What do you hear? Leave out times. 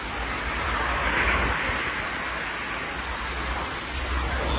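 Wind rushing and buffeting over a phone's microphone.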